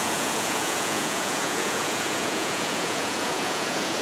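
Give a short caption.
Small waterfall splashing steadily down a rock face, a continuous rushing sound.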